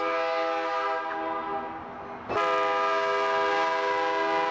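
Canadian National diesel locomotive's air horn sounding a chord of several notes for a grade crossing. One long blast eases off, breaks briefly about two and a half seconds in, then a second, louder blast comes in and holds.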